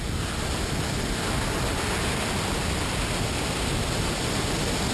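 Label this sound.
ocean surf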